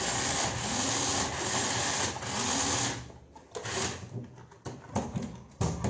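Small electric drive motor and gearbox of a 1:18 scale 4WD toy RC rock crawler whirring as it is driven from the remote: one long run of about three seconds with the pitch rising and falling, then a few short bursts.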